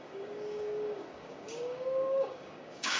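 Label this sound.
airsoft rifle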